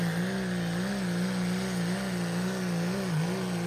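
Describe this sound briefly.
Dodge Ram's Cummins inline-six turbo-diesel at full throttle under heavy load, pulling a weight-transfer sled.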